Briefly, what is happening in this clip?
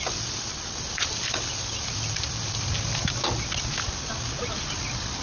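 Raw steaks being laid on the grates of a hot gas grill and seasoned: a few sharp clicks and taps.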